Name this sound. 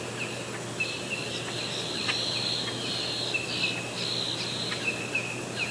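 birds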